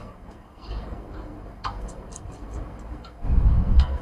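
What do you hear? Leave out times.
Light, scattered clicks and ticks of a screwdriver and small screws being worked on a MacBook Pro's case while it is opened.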